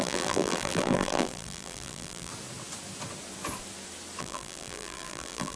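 Telephone handling and dialling: rustling and knocks as the handset of a corded desk phone is taken up in the first second or so, then a few light, scattered clicks, over a steady hiss and hum.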